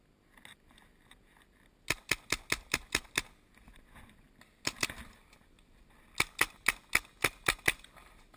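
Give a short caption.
Paintball markers firing.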